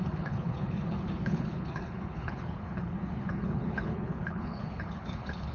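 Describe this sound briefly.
Horse trotting in a collected, passage-like trot on arena sand.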